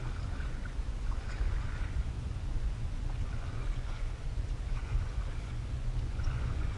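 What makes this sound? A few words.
canoe paddle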